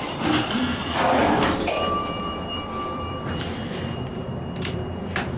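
Elevator bell struck once about one and a half seconds in, its ringing tone fading over the next second or two above the steady running noise of the moving car. Two sharp clicks follow near the end.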